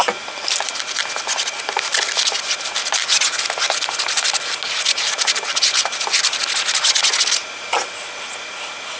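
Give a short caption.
A glue brush scrubbing wood glue across a plywood board: a scratchy rubbing in two long spells with a quieter pause between.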